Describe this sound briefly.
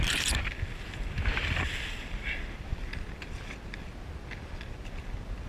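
Ski touring skis on climbing skins sliding and crunching uphill through snow, with faint, regular steps and pole plants.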